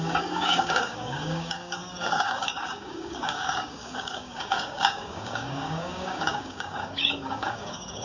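Pet budgerigars chattering in short scratchy chirps and clicks, over repeated low cooing calls that rise and fall in pitch.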